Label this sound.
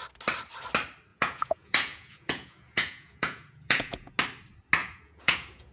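footsteps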